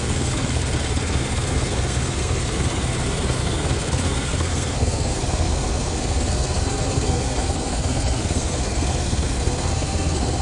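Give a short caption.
Helicopter engine and rotor noise heard from inside the cabin.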